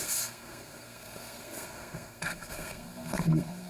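A brief hissy stroke of sandpaper rubbing over the latex-painted surface of a model airplane at the start, then faint handling of the sanding sheet with a couple of sharp taps near the end.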